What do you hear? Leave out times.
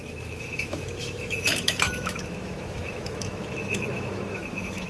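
A few sharp metallic clinks.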